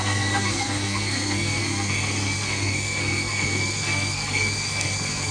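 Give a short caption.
Motor-driven meat grinder running steadily with a hum that wavers slightly, grinding milk chocolate with nuts.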